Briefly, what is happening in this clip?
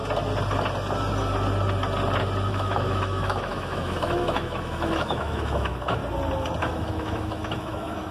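Forklift running and driving, its motor giving a whine that rises and falls in pitch, over a steady low hum, with constant rattling clicks.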